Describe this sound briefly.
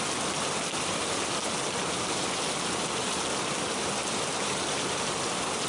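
Steady rain falling.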